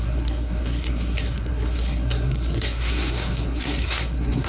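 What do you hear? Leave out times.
Packaging being handled and unwrapped by hand: scattered crinkling and small clicks.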